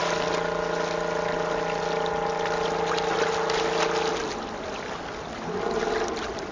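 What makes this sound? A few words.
boat engine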